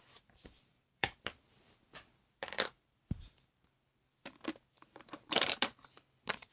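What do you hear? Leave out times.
Plastic lip balm tubes, pots and tins clattering against each other and the sides of a clear plastic storage box as a hand rummages through them, in irregular runs of clicks and knocks with short pauses.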